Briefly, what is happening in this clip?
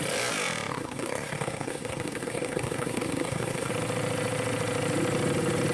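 Modified four-stroke 120cc underbone motorcycle engine idling through an open aftermarket exhaust, revved now and then.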